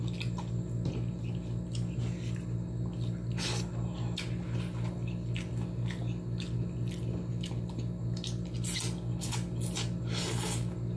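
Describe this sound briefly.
A person eating fish and rice by hand: scattered wet chewing and lip-smacking clicks, a few of them louder, over a steady low hum.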